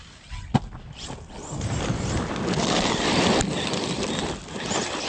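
RC truck driving hard over loose gravel and dirt, its tyres spraying grit with a rough hiss that builds over the first two seconds and stays loud until near the end. There is a sharp click about a second in.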